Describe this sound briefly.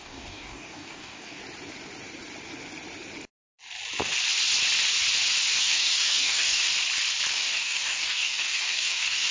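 Muddy rainwater running in a shallow stream over gravel ground, a steady quiet rush with a few low thumps.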